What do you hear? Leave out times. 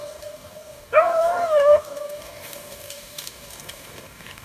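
Beagle baying while running a track.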